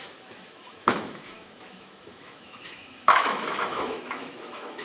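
A Lane #1 Ripsaw bowling ball is released and lands on the lane with a sharp thud about a second in. A little over two seconds later it crashes into the pins, and the clatter dies away over about a second.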